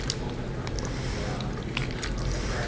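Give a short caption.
Close-miked eating of jjajangmyeon black bean noodles: soft slurps, lip smacks and chewing, in short irregular bursts over a low steady hum.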